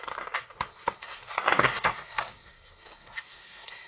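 Paper rustling and crinkling as a large picture-book page is turned by hand, with a few sharp clicks, loudest about two seconds in and fading to a faint rustle near the end.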